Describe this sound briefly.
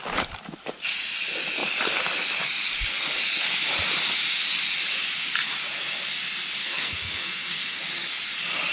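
Aerosol spray paint can spraying onto a tree trunk.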